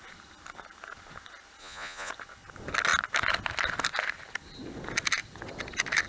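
Handling noise on a small 808 keychain spy camera: over the camera microphone's steady hiss, the camera rubs and scrapes against fabric with crackly rustles and clicks from about two and a half seconds in, and one sharp click near the end.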